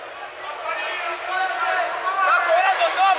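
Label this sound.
crowd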